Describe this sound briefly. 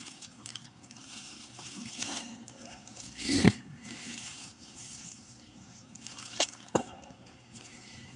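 Rustling and crinkling of blackberry leaves and dry undergrowth as the plants are handled and pushed aside.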